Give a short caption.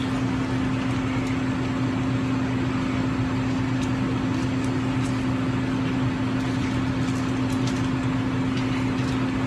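Steady low hum of refrigeration and air-handling machinery, with a few light clicks.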